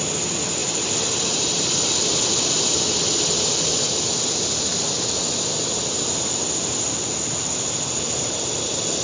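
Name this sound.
cicadas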